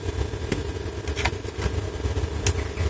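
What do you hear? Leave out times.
A few faint, sharp clicks and taps of fingers working a small ribbon cable into its connector on a laptop's palm rest, over a steady low hum.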